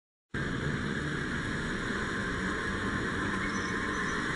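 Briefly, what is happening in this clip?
City traffic heard from inside a car: the car's engine humming steadily under constant road noise.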